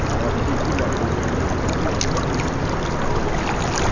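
Steady rush of fast-moving current flowing past the shore.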